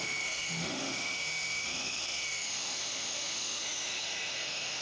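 F-4 Phantom jet engine mounted on a Kenworth semi truck running, a loud rushing roar with a steady high whine whose pitch eases down slightly about two seconds in.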